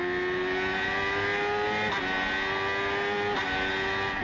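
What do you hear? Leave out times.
The BMW S1000RR inline-four motorcycle engine of a Fiat 500 hillclimb car running hard at high revs under full throttle.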